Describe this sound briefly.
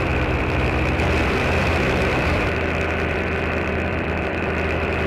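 Paramotor engine and propeller running steadily in flight, heard close up from the pilot's harness.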